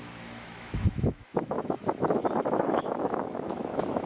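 Crackling, rustling handling noise on the microphone, starting with a thump about a second in and running dense and uneven after it, as the recording device moves close over the bedding.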